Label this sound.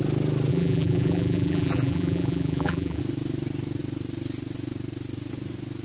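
engine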